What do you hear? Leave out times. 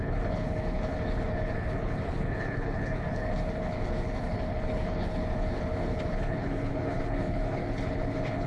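Massey Ferguson tractor engine running steadily under load while pulling a disc harrow, heard from inside the cab.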